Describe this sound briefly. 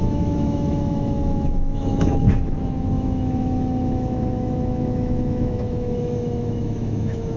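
Inside a moving 2014 MAN Lion's City CNG bus: its E2876 natural-gas engine and ZF Ecolife automatic transmission whining over a heavy low rumble.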